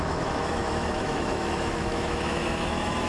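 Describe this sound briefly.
Honda Cadet go-kart's four-stroke engine running flat out, heard onboard.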